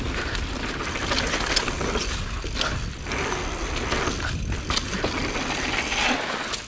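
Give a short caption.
Mountain bike riding along a dirt trail.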